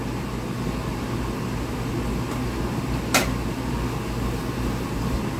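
Steady low hum of a running appliance in a kitchen, with one light click about three and a half seconds in.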